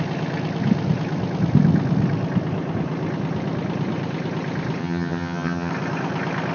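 Kubota B16 compact tractor's small three-cylinder diesel engine running steadily, with a few louder bumps about a second in.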